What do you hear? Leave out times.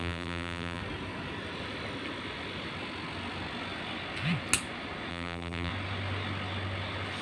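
Steady outdoor background rumble with a low hum.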